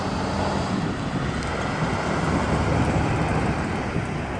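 1961 Chrysler New Yorker's 413 cubic-inch V8 running as the car drives past, getting louder toward the middle and fading near the end.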